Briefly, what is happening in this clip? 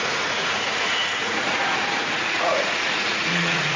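Model freight train running past close by: a steady rush of its wheels rolling on the track and its cars rattling.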